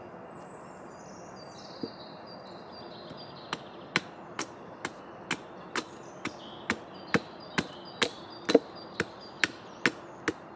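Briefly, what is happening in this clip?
Birds chirping in woodland.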